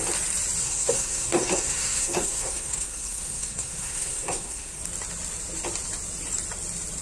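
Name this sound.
frying pan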